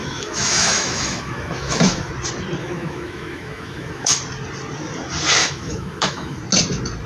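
A few sharp, separate clicks and knocks a second or two apart, the loudest about halfway, with a short rubbing hiss about half a second in: handling noise from working the outer rubber window seal strip on a car door.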